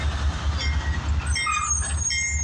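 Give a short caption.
CSX diesel freight locomotives running with a deep, pulsing rumble as the train moves slowly past, with short, high-pitched squeals from the wheels coming and going.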